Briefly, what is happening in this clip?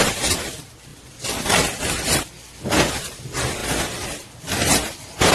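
Clothes being tossed onto a bed and into a suitcase: a string of short fabric swishes and rustles, about eight of them.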